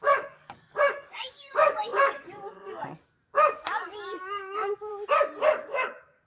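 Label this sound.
dog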